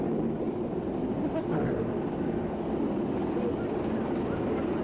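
Steady rumble and clatter of the Nemesis inverted roller coaster train rolling slowly along its steel track, with riders' voices mixed in.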